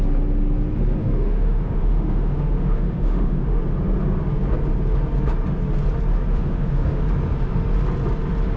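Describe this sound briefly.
JCB 260T compact track loader's diesel engine running under throttle, heard from inside the cab.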